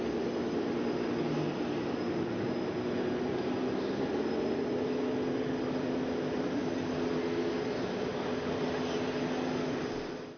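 A 1:14-scale RC Scania truck running, a steady diesel-like engine drone with a rumble beneath it; its pitch rises slightly about halfway through, and it cuts off abruptly near the end.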